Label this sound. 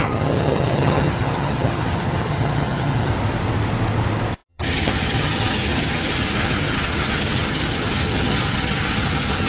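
grill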